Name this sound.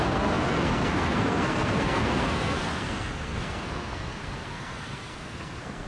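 ocean surf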